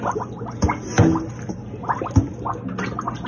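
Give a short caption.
Lime water pouring and dripping out of a tipped stainless steel bowl into a sink, with splashes and a few sharp knocks of the metal bowl.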